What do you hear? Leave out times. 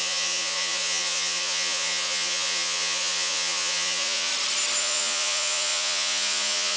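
Angle grinder running with a sanding disc against wood, a steady motor whine over a harsh rubbing hiss, the pitch sagging now and then as the disc bites.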